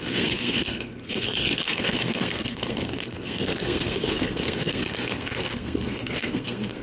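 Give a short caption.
Wrapping paper being crumpled and torn by hand as a parcel is unwrapped: continuous irregular crinkling, with louder rips now and then.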